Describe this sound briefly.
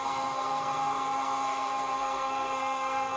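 Electric slewing motor and gearbox of an RC Mercedes-Benz Arocs crane truck whining steadily as the crane turns on its slewing ring.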